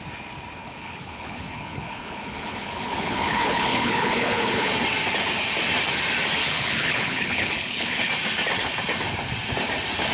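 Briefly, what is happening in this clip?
Diesel-hauled express train approaching and passing at speed. After the locomotive goes by, a long rake of coaches clatters rhythmically over the rail joints.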